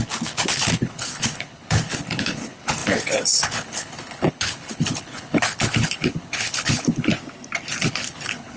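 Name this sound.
blending board brush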